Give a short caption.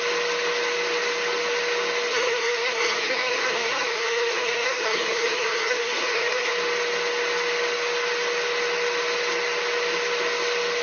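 Steady, unchanging machine drone: an even hiss with one constant mid-pitched hum.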